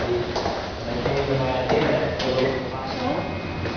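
Indistinct voices talking, with footsteps and a few sharp clicks and knocks on a hard floor.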